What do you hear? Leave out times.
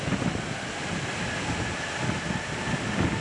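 Wind buffeting the microphone in uneven gusts.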